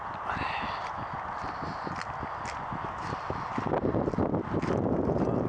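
Footsteps crunching on a gravel path over a steady rushing hiss, the steps becoming louder and denser from about three and a half seconds in, starting with a sharp click.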